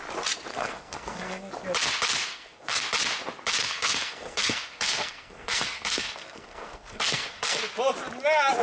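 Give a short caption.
Pistol-caliber carbine shots, too quiet for the shot timer to pick up.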